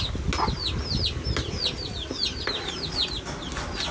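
Chicks peeping: a rapid string of short, high, falling chirps, about three or four a second. A few sharp clicks sound over it, the ladle knocking against the cooking pot as the soup is stirred.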